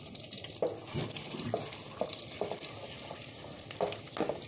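Butter melting in hot sunflower oil in a stainless steel pan, sizzling steadily with scattered crackles and pops. A few louder clicks near the end as a wooden spatula stirs it.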